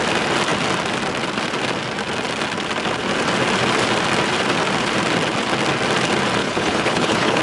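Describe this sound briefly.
Steady rain falling on the roof of a car, heard from inside the cabin.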